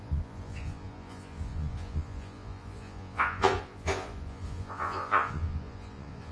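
Handling noises from food being worked by hand over a plastic basket: a few short crackles and rustles in the middle of the stretch, with several soft low thumps.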